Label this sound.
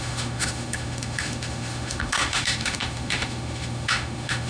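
RAM module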